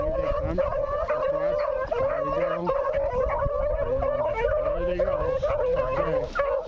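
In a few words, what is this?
beagle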